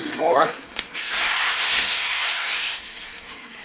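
A stack of newspaper pieces being torn in half in one long rip of about two seconds, starting about a second in, after a brief voice.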